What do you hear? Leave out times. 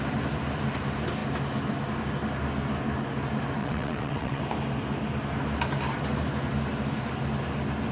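Cut potato fries sizzling steadily in bubbling hot oil in a skillet, over a steady low hum, with a few sharp clicks of metal tongs against the pan.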